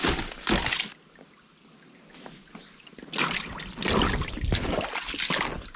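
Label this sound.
footsteps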